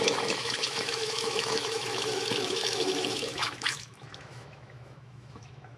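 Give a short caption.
Water running from a bathroom faucet spout into a sink basin.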